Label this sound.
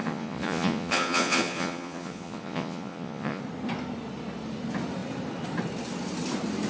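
hydraulic breaker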